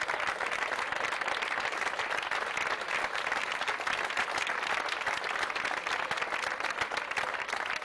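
A crowd of people applauding, with dense, steady clapping throughout.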